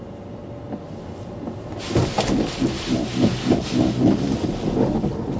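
Heard from inside a car's cabin: a low steady engine and road hum. About one and a half seconds in, water from the skid-pan sprinklers and the wet surface starts pelting the windscreen and body in a loud, dense, irregular drumming as the car skids across the wet plate.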